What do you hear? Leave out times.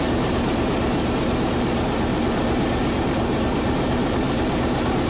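Large MAN inline multi-cylinder diesel engine running steadily at a loud, even pace.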